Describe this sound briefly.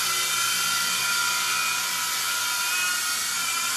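Protocol Skyline G-Series coaxial RC helicopter in flight: its small electric motors and twin rotors make a steady high whine of several tones.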